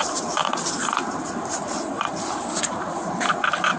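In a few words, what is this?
handling noise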